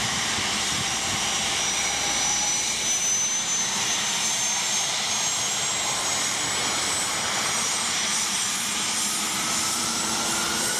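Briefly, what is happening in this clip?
Dassault Falcon 7X's three Pratt & Whitney Canada PW307A turbofan engines whining steadily at taxi power.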